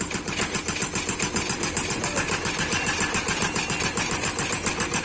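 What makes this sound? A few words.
hydraulic breaker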